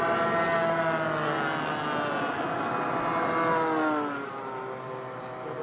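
Radio-controlled scale warbird's propeller engine running at high power in a fly-by, its pitch falling as it passes about three and a half seconds in, then quieter as it moves away.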